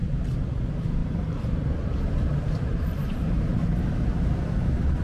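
Steady low rumble of a running vehicle engine, with a hum that shifts slightly in pitch.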